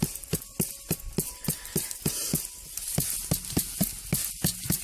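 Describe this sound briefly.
Hands patting bhakri dough flat on a flour-dusted steel plate.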